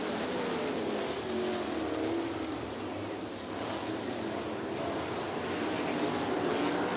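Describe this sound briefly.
A field of winged 410 sprint cars racing on a dirt oval, their 410-cubic-inch V8 engines running loud under throttle. The engine note rises and falls in pitch again and again as the cars come through the turns and pass by.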